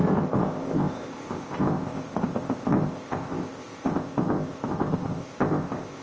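Distant fireworks bursting: a rapid, irregular series of bangs.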